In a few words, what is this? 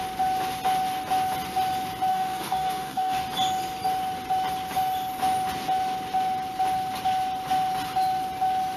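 level crossing bell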